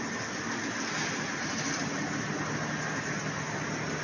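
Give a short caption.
Impact pulverizer running steadily while grinding turmeric into powder.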